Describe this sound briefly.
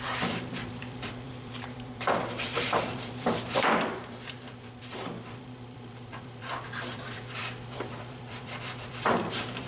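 Paper being handled, creased and cut while a template is made, irregular rustles and scrapes over a steady low hum.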